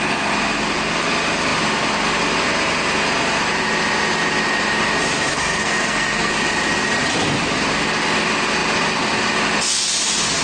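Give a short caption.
A Stockholm Metro C14 train standing at the platform, its onboard equipment humming steadily.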